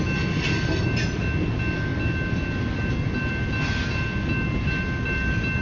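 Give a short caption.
A CSX freight train rolling past with a steady heavy rumble of wheels and cars.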